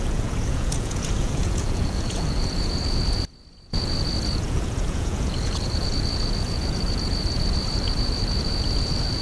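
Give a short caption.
Steady rush of water running through a beaver dam.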